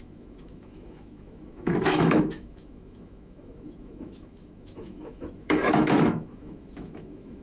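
Two short, loud scraping handling noises about four seconds apart as hands work the slingshot's elastic and fittings.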